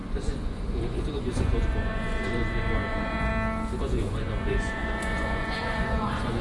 臺灣戲曲中心, Taipei City, Taiwan - before the performance
The instrument was tuned before the performance
30 October, 13:12